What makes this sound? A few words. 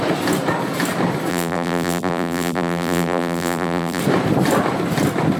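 folder-gluer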